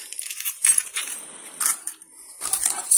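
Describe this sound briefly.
Light clicks and clinks of eggshell and hands against a glass mixing bowl as the last egg is cracked in: a handful of separate ticks.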